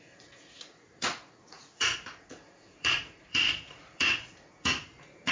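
Wooden rolling pin knocking against the table as dough is rolled out: seven sharp knocks, roughly one every half second to second.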